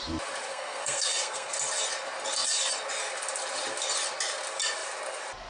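Metal wire whisk stirring a thick tomato-paste sauce in a stainless steel pot, scraping and clinking against the pot in uneven strokes with a few louder clinks. It starts about half a second in.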